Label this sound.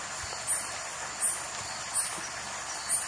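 insects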